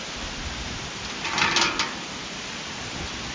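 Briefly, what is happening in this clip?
Steady rushing of the Yōrō Falls waterfall, an even wash of water noise.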